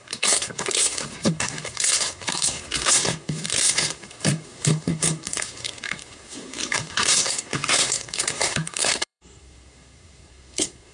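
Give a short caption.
Thick purple slime being stretched and pulled, giving a dense run of crackling, snapping clicks.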